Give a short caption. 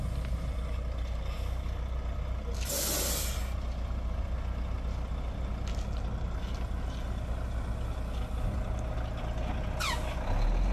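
Dump truck's diesel engine running at idle.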